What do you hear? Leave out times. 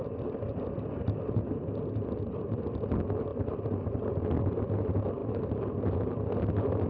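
Wind and road noise from a camera mounted on a racing bicycle at speed: a loud, steady rumble and rush, muffled, with a few sharp knocks and rattles from bumps.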